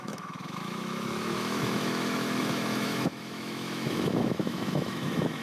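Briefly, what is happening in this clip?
Motorcycle engine heard from a handlebar-mounted camera.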